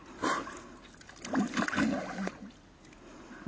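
Water splashing and gurgling in an ice hole as a bather ducks his head under, with a short splash a little under half a second in, then low gurgles.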